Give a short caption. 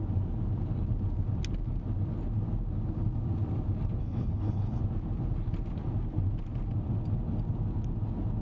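Steady low hum of a car's engine and tyre noise on the road, heard from inside the moving car's cabin, with a faint click or two.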